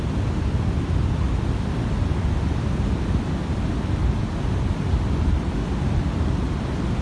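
Steady rushing noise of wind buffeting the phone's microphone, heaviest in the low end, with no distinct events.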